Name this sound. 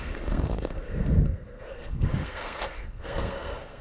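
wind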